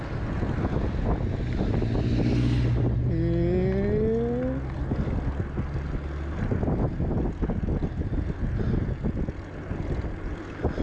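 A motor vehicle passes close by, loudest about two seconds in, its engine note climbing as it speeds up. Wind rush and tyre noise from the moving bicycle run beneath it.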